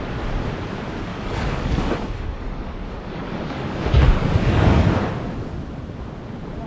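Small waves breaking and washing up a sandy beach, with wind on the microphone. The surf swells twice, the louder surge about four seconds in.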